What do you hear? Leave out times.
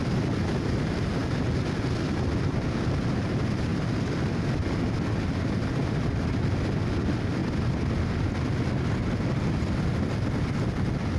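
Steady rush of wind over the microphone mixed with the running noise of a vehicle travelling along a paved road.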